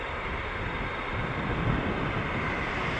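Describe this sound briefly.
Airbus A380 jet engines running as the airliner rolls along the runway.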